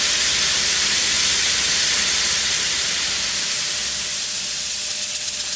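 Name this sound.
pressure washer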